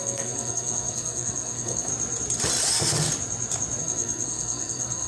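A cordless hand drill spins up briefly, one short burst just under a second long about two and a half seconds in. A sharp click follows near the end.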